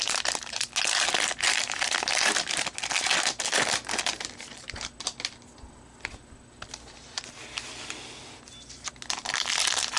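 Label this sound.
card pack wrapper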